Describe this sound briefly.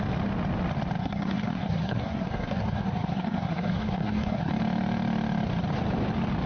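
A cage kart's small engine running steadily at low speed, heard from on board, its pitch wavering slightly without any hard revving.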